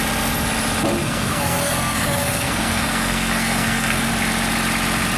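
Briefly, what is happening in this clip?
Kubota B21 compact tractor-loader-backhoe's three-cylinder diesel engine running steadily, its note shifting briefly a few times as the loader is worked.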